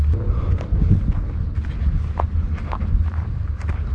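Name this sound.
footsteps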